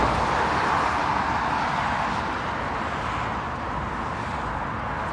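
Road traffic noise from a passing vehicle: the tyre and engine noise fades away over a few seconds, leaving a quieter steady hum of traffic.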